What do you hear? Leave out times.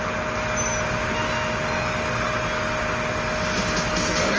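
A low, steady hum over faint background noise.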